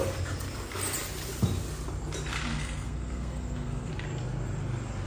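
Small cardboard medicine boxes being handled and unpacked from a shipping carton, with rustling and two sharp knocks of boxes set down on a tile floor, about half a second and one and a half seconds in. A steady low hum runs underneath.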